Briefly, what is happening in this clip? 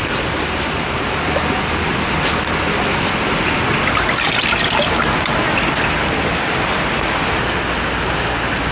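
A small stream running steadily, with scattered sharp clicks and knocks over it.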